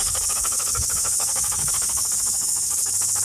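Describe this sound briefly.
Steady high-pitched buzz of a summer insect chorus, with scuffing and rustling in dry leaf litter and a few low thumps as rip gear is pulled off a lying dog.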